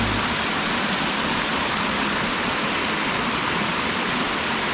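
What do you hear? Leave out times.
Waterfall: falling water rushing and splashing in a steady, even roar of noise.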